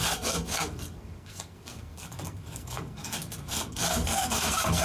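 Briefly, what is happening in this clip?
Hacksaw blade sawing back and forth through the bundled copper end windings of an electric-motor stator, in quick, even strokes.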